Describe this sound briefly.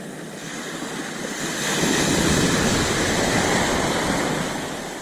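Large waves breaking on a beach, the surf noise swelling and easing in three or four slow surges, with wind on the microphone.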